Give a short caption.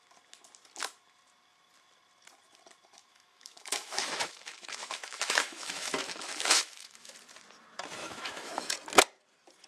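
Clear plastic wrapping on a trading card tin crinkling and tearing as it is pulled off, in several bursts of handling.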